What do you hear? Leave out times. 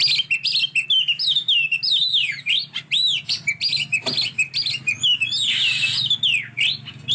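Oriental magpie-robin and green leafbird singing in quick succession: a dense, unbroken stream of rapid chirps and whistles over a faint low hum.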